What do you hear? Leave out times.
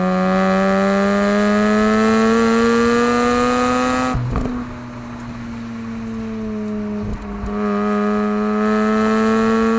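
Mazda RX8's 13B Renesis two-rotor rotary engine exhaust under hard driving. Its pitch climbs as it revs and falls back sharply several times through the gear changes, with a brief click at some of the drops.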